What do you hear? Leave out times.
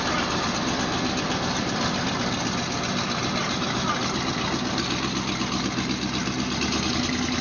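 1970 Chevrolet Chevelle SS convertible's twin-turbo V8 running at a steady idle.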